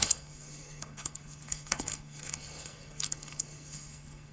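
Small screwdriver working a tiny screw out of a Dell Latitude E7240's rear bracket: a quick cluster of clicks at the start, then scattered faint ticks and scrapes as the screw turns.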